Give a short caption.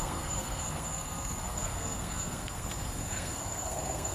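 Birds calling in short whistled notes over a steady high insect drone and a low rumble.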